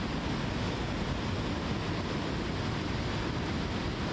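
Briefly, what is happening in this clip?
Whitewater river rushing over boulders: a loud, steady, unbroken noise.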